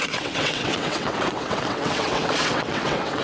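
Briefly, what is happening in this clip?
Nylon fabric of a ski-touring backpack rustling as it is handled, with scattered sharp clicks from its straps and fittings.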